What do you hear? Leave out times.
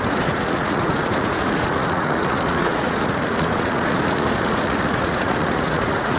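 Steady rush of airflow and propeller noise picked up by the onboard camera of a Multiplex Panda Sport electric RC plane in flight. The hiss is constant and loud, with no clear motor whine and no change in level.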